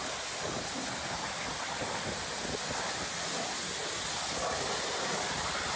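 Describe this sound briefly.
High-pressure water jet from a car-wash spray wand hissing steadily as it rinses thick foam off a car's body and wheels.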